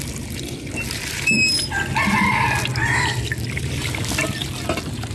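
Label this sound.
rooster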